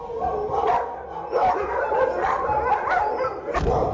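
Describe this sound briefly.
Several dogs barking at once, their calls overlapping and wavering up and down in pitch.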